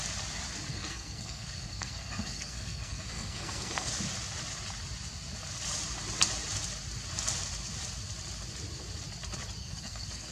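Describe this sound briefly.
Forest ambience: a steady high hiss with a few brief sharp rustles or snaps.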